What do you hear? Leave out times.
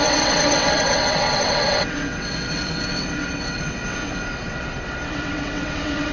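Work train moving slowly past a grade crossing.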